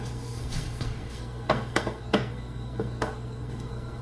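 About five sharp clicks and ticks of a screwdriver working the screws in a flat-screen TV's plastic back cover, over a low steady hum.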